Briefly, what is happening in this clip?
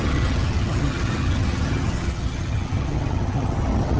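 Street traffic with a city bus driving up a bus lane to the platform: a steady deep rumble under road noise.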